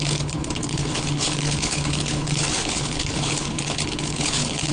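Small plastic bags of diamond-painting rhinestones handled by fingers: crinkling plastic and a run of light, irregular clicks as the loose resin drills rattle inside.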